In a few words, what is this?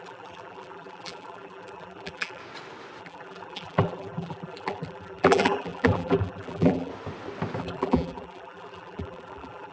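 handling noise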